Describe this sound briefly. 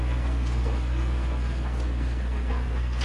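Diesel engine running steadily at idle.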